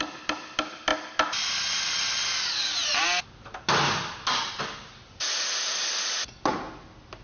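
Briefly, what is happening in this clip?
Hammer blows on a nail in quick runs, alternating with a power drill.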